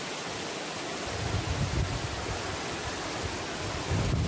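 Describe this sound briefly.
A tall waterfall pouring into a pool, a steady rush of falling water.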